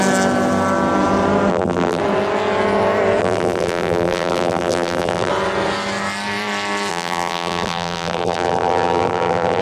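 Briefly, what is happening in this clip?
Racing Alfa Romeo and Fiat saloon cars accelerating past at full throttle.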